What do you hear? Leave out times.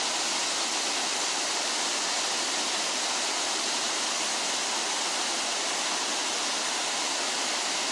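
Water released through a dam's outlet gates, shooting out in wide white jets and crashing into the churning tailwater below. A loud, steady rushing roar with no breaks.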